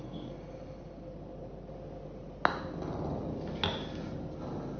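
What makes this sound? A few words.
golf putt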